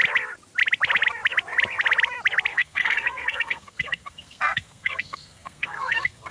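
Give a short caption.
Common quail calling.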